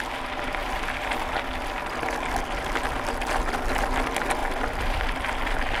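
E-mountain bike's tyres crunching and crackling over a gravel track, with the steady hum of its Yamaha PW-SE mid-drive motor underneath.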